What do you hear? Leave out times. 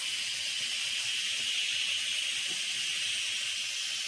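Instant Pot electric pressure cooker venting steam through its release valve in a manual quick release of pressure after cooking.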